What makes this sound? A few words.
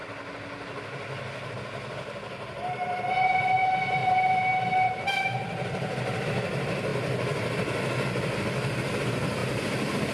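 steam locomotive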